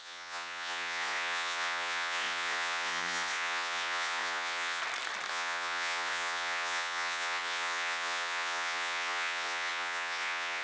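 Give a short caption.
Audience applauding.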